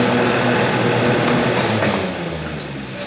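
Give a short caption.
Portable electric fan blowing on the condenser coil, standing in for the refrigerator's failed condenser fan motor.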